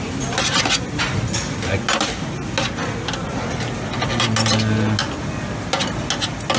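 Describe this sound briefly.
Metal serving tongs clinking and scraping against a stainless-steel steam-table pan.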